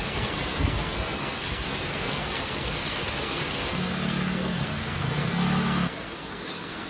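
Heavy rain pouring down on a street, with car tyres hissing on the wet road. A vehicle's low engine drone comes through in the middle, then the sound drops suddenly about six seconds in.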